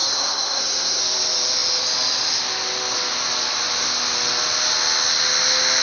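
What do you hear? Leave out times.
Steady high-pitched drone of summer insects, with a faint low drone underneath.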